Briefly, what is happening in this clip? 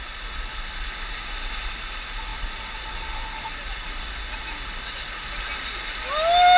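Whitewater river rapids rushing steadily.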